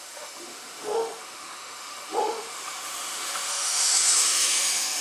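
Toy train running over the phone: a hissing whir that swells about three seconds in, peaks a little after four and then fades. Before it, three short yelps about a second apart.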